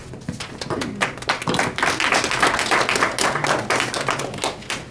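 A small audience applauding: scattered hand claps that build up about two seconds in and thin out near the end.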